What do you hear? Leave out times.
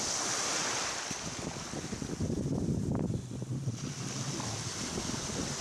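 Small sea waves washing in and breaking on a sandy beach, with wind buffeting the microphone.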